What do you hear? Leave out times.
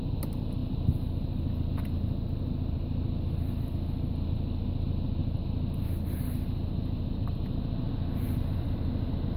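Steady low rumble inside a car with the engine running and the dashboard ventilation fan blowing.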